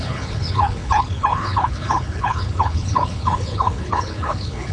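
Domestic turkey calling: a run of about a dozen short, evenly spaced yelping notes, some three a second, starting about a second in and stopping near the end.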